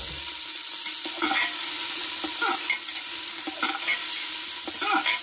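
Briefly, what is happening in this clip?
Cauliflower florets sizzling steadily in an aluminium pressure cooker.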